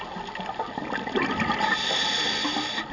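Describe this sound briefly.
Scuba regulator breathing heard underwater through a camera housing.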